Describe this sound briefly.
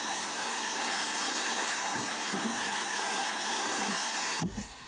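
A hand-held gas torch flame hissing steadily while it heats a buckle to flow hard silver solder.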